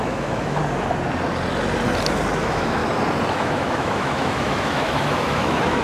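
City street traffic noise: a steady hum of cars on the road, with a car driving past.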